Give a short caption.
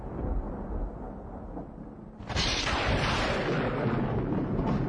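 Thunder during a lightning storm: a low rumble.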